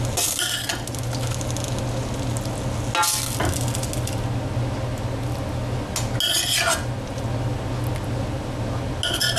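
A cooking utensil scraping and clinking against the pan and a ceramic plate four times, about every three seconds, as stir-fried egg and oyster mushrooms are served. Each clink rings briefly over a steady low hum.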